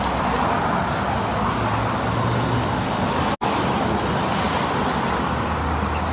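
Steady road traffic on a busy multi-lane city street: cars and trucks passing with a low engine hum and tyre noise. The sound cuts out for an instant about three and a half seconds in.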